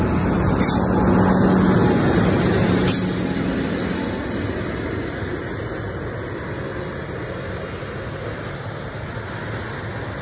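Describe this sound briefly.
Amtrak California bi-level passenger train with an SC-44 Charger diesel locomotive moving past on the rails.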